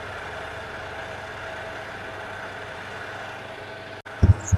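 Small benchtop metal lathe running steadily with a steel workpiece spinning in the chuck: a steady motor hum with a faint whine. Near the end there are two dull thumps and a short metallic clink.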